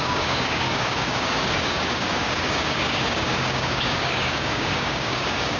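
Steady outdoor background noise with a few faint, brief high bird chirps and a small tick about three and a half seconds in.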